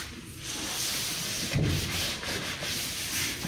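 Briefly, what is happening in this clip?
Dunny brush (a bristle brush on a pole) scrubbing joint compound into a drywall internal corner: a continuous bristly rubbing that swells and fades with each stroke.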